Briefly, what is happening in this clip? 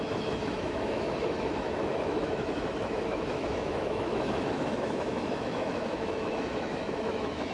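Freight train cars rolling past close by: steady noise of steel wheels running on the rails.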